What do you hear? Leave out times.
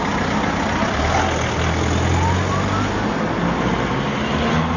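Railway level crossing with its barriers down: the warning alarm sounds over a steady rumble of traffic and rail noise.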